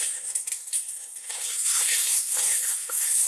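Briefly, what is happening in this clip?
Food sizzling in hot oil in a stainless steel wok, with a metal spatula scraping and clinking against the pan as the ingredients are stirred.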